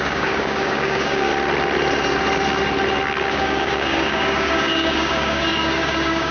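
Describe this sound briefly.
Helicopter hovering, a steady rotor and turbine sound.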